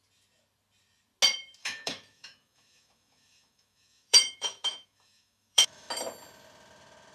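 Sharp metallic clinks of steel parts knocking against metal, in three groups: four quick ones, then three, then a single one. After the last, a faint steady ringing noise carries on.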